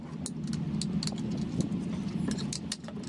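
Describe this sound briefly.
Screwdriver prying and breaking open the plastic case of a 12 V sealed lead-acid Power Wheels battery: many sharp clicks, snaps and cracks of plastic giving way, with metal scraping on plastic.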